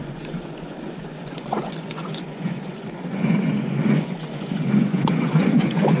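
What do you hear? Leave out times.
A hooked trout splashing at the pond surface as it is played in on a fly line, with a couple of sharp handling clicks.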